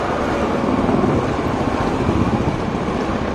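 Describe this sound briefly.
Motor scooter running on the move, its engine hum mixed with road and wind noise, with a few short knocks from bumps along the way.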